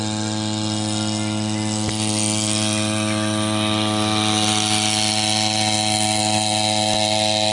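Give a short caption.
Hybrid agricultural spraying drone in flight: its onboard fuel-driven generator engine running at a steady pitch together with the buzz of its rotors, with a higher whine that slowly drifts up and down.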